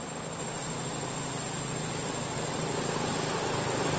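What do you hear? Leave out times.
A motor vehicle driving past.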